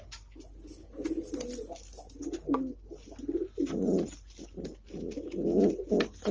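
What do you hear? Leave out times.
Domestic pigeons cooing over and over in a nest box.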